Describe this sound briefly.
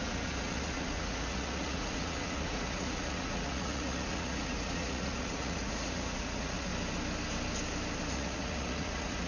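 Steady, loud drone of running machinery with a deep hum underneath, unchanging throughout.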